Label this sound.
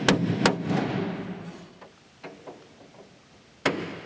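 hammer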